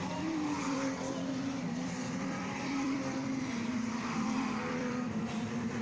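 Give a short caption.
Race car engines running loudly and steadily as cars go round the track.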